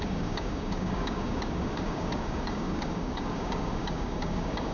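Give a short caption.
A car's turn-signal indicator ticking at an even pace inside the cabin while the car stands still, signalling a turn. A low steady hum sits underneath.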